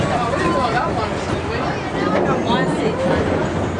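Open passenger car of a narrow-gauge amusement-park railroad rolling along the track, a steady rumble of wheels on rail, with passengers talking over it.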